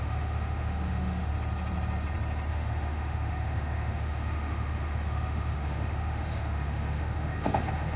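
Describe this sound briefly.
Motor grader's diesel engine running steadily at low speed.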